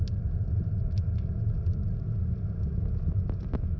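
Steady low rumble of a ship's machinery heard underwater, carried through the water from a vessel loading at the pier, with scattered sharp clicks over it.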